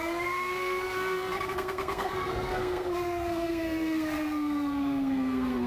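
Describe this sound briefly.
Yamaha XJ6 600 cc inline-four motorcycle engine revving hard as the bike accelerates.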